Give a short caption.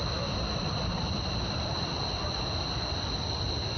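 Night insects calling.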